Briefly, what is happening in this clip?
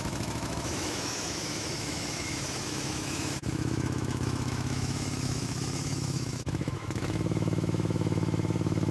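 25-horsepower V-twin engine with short stacks and homemade glass-pack mufflers running steadily on a log splitter, turning its hydraulic pump. The note breaks off sharply and shifts slightly a few times.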